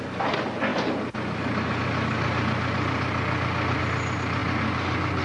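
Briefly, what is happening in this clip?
Backhoe loader's diesel engine running loud and steady.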